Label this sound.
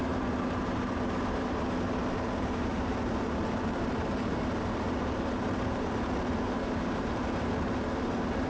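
bus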